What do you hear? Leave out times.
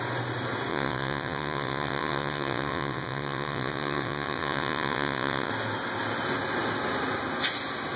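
Steady din of an idling Metra diesel locomotive under a trainshed.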